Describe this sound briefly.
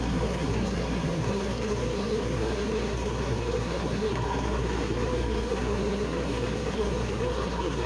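Massey Ferguson 4x4 tractor's diesel engine running steadily at an unchanging speed, heard up close from the driver's seat.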